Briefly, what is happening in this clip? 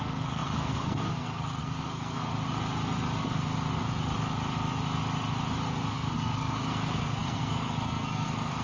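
Small gasoline engine of a Nortrac towable backhoe running steadily, driving the hydraulics as the boom and bucket are worked.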